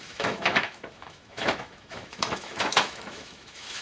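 Paper being handled: a white paper gift bag and sheets of tissue paper rustle and crinkle in about four short bursts.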